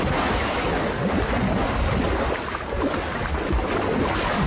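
Floodwater splashing and churning in a steady rush as a car drives through a deeply flooded street.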